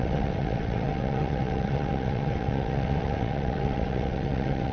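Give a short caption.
Steady drone of a helicopter's engine and rotor heard from aboard the aircraft, holding a constant pitch with several steady tones and no change in level.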